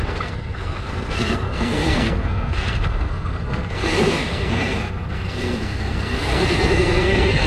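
Small electric dirt bike riding a woodland trail: the motor's whine rises and falls with the throttle over a steady rumble of wind buffeting and tyres on dirt.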